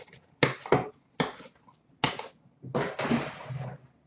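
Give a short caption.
Cardboard and plastic card-pack packaging being handled and pulled apart: irregular rustles and scrapes with several sharp clacks.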